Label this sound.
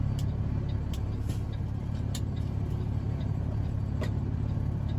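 diesel engine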